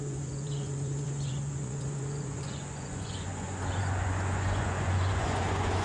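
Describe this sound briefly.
Insects chirring steadily in grass over a faint low hum.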